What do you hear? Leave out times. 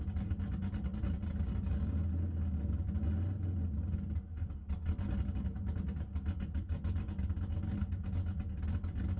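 Cammed LS1 5.7-litre V8 in a fourth-generation Chevrolet Camaro idling steadily, its deep exhaust heard at the tailpipe, with no revving.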